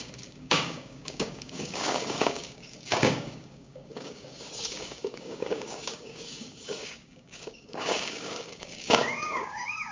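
Clear plastic bags of small parts crinkling and rustling as they are handled, with a paper instruction sheet rustling too. A young child vocalizes briefly near the end.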